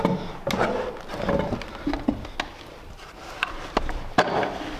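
Boots stepping down steep old stairs: irregular knocks and thuds of footfalls on the steps.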